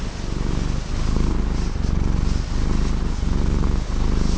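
Hands and fingernails rubbing and scratching over knitted socks: a low, fast-rippling rasp in strokes of about a second, with brief breaks between them.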